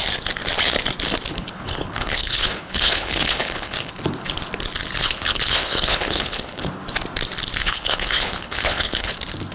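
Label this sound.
foil wrapper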